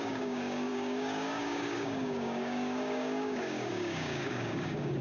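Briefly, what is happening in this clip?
Chevy mud truck's big-block V8 revving hard as its tires churn through deep mud, throwing mud and water.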